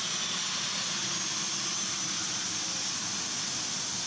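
Jet engine running steadily: an even, loud rush of exhaust with a faint high turbine whine over it.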